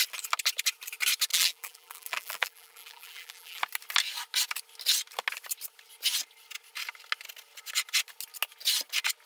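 Quick, irregular scraping of a small trowel through thinset mortar, scooped from a bucket and spread over the seams of a shower's waterproofing membrane.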